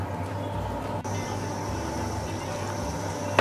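A steel pan of green pea dal boiling on the stove: a steady low bubbling with a constant background hum, and a faint high whine joining a little before halfway.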